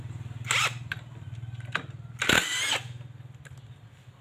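Impact wrench undoing the clutch centre nut in two bursts, a short one about a second in and a longer one near the middle, with a few clicks between. A steady low hum runs underneath.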